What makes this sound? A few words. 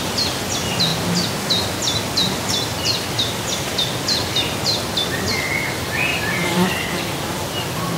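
ambience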